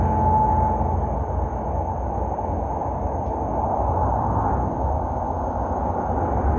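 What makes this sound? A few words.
insects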